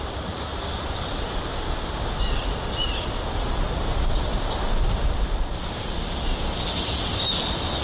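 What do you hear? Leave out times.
Steady low background hiss between radio transmissions, with a handful of short, high chirps scattered through it.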